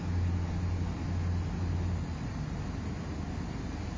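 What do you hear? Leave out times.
Thames Clipper river-bus engines running steadily under way: a continuous low drone with the rush of churning wake water and wind across the open rear deck.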